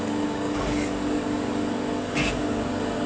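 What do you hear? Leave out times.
Okuma MX-40HA horizontal machining center running, a steady machine hum made of several fixed tones.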